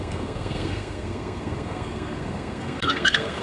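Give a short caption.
Car engines running in street traffic.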